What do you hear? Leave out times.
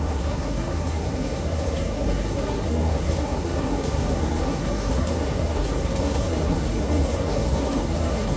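Stainless steel hammer-mill pulverizer and its blower running, a steady machine drone with several held tones while material is fed into the hopper.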